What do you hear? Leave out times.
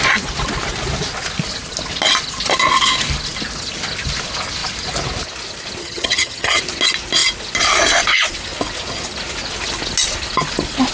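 Puppies eating cooked rice from a bamboo trough: wet chewing and lapping over a steady crackly hiss.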